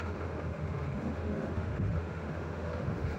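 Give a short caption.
Truck engine running steadily, with a few sharp knocks.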